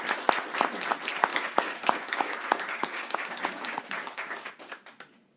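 Applause from a small group, with individual hand claps standing out, that thins out and stops about five seconds in.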